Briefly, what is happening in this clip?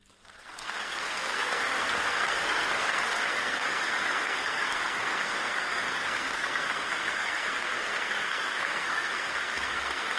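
Audience applauding.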